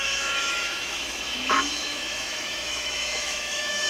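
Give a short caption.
Model helicopter's O.S. 61 two-stroke glow engine and rotors running in flight. The engine note slides up and down as it manoeuvres, with a few short clicks.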